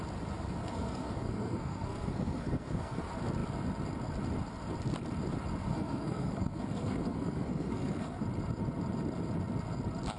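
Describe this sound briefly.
Wind and road noise picked up by a handlebar-mounted GoPro Hero 2 on a moving bicycle: a steady, loud low rumble of wind on the microphone mixed with tyre and road vibration.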